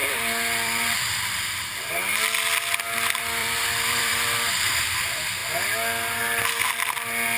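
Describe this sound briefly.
Racing runabout jet ski's engine heard from on board, running at a steady high pitch that dips and climbs again several times as the throttle is eased and reopened around the turn buoys, over a constant hiss of spray and wind.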